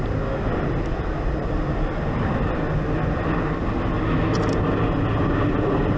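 Steady city street hum of distant traffic, a low engine rumble that swells a little about halfway through.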